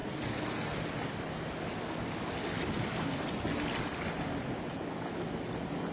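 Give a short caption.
Jet ski engines droning steadily under a heavy rush of wind on the microphone and churning spray, with the noise swelling now and then as the craft ride across the sea.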